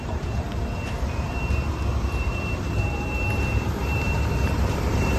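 A motorcycle engine approaching along the street, growing louder toward the end, over a steady low rumble of traffic. A faint, thin, steady high whine runs through the middle.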